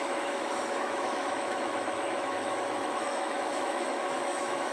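TV-4 'Shkolnik' school lathe running steadily: an even mechanical whir with a constant whine.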